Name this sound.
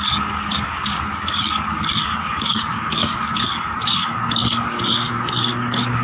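digging tool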